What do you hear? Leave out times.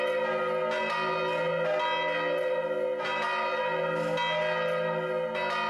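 Swinging bronze church bells rung in full peal (a volée), their strokes following one another steadily and overlapping into a continuous ringing. This is the peal rung before Sunday service.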